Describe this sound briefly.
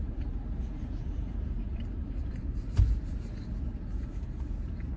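Steady low rumble of a car cabin with the vehicle idling, under faint chewing and rustling sounds of a man eating a barbecue rib.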